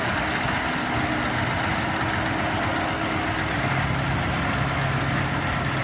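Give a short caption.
Caterpillar 988B wheel loader's diesel engine running steadily.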